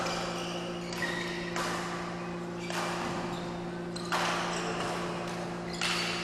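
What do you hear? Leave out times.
Badminton rackets striking a shuttlecock in a large echoing sports hall.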